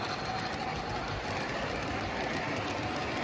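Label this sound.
model train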